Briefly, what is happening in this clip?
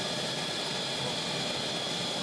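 Mitsubishi F-2 fighter's jet engine, a General Electric F110-series turbofan, running steadily on the ground during an engine run-up: an even roar with a high, unchanging whine over it.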